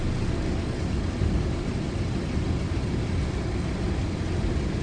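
Steady low rumbling room noise of an indoor pool hall, with no distinct events.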